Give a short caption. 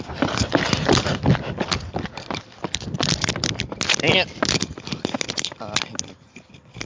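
Handling noise from a phone carried by someone on the move: irregular knocks and rustling of the microphone against clothing, mixed with footsteps.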